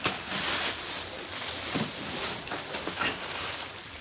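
Clear plastic bag crinkling and rustling as it is pulled off an electric pressure cooker, with a few light knocks as the cooker is handled.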